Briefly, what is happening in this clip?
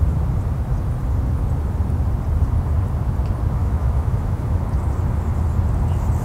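Marsh-pond ambience: a steady low rumble underneath.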